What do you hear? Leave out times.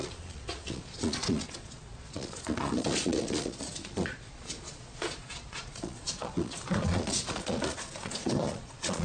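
Siberian kittens about forty days old playing and wrestling: light pattering and scuffling of small paws.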